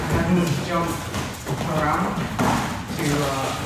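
Kickboxing sparring on a matted gym floor: one sharp impact about two and a half seconds in, a strike landing or a foot hitting the mat, with voices talking around it.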